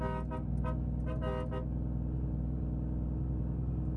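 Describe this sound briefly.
Heavy truck engine running steadily.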